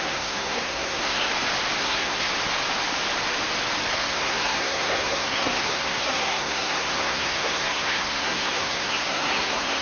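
Steady rushing of falling water, a constant hiss-like roar with faint voices in the background.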